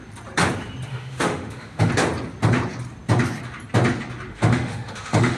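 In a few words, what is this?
knocking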